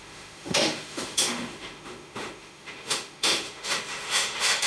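Metal clicks and knocks as a table saw's fence rail is worked into place against the table edge, its coach bolts being pushed into their holes. A sharp knock comes under a second in, then scattered clicks that come thicker near the end.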